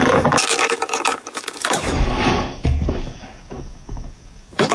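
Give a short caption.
Fingers tapping and scratching on a cardboard gift box while prying at its lid.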